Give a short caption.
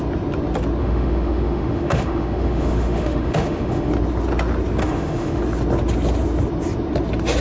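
Cardboard boxes and packed parts being handled and shifted in a wooden shipping crate: scattered light knocks and rustles.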